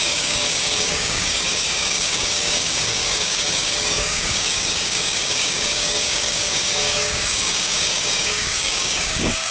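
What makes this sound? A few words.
angle grinder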